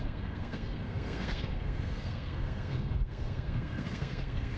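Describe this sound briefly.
Double-stack intermodal container train passing close by at speed: a loud, steady rumble and rush of steel wheels on rail.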